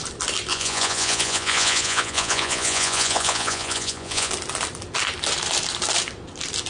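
Plastic packaging of a diamond-painting kit crinkling and rustling as it is handled: the sleeve of drill bags and the plastic film over the canvas. It is a quiet stream of small crackles with a brief lull near the end.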